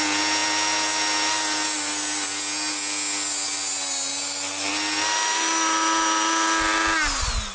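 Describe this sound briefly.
Dremel rotary multitool with a cut-off wheel cutting through 3 mm steel wire rope.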